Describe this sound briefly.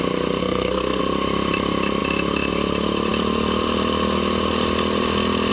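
Go-kart engine running at speed, heard onboard.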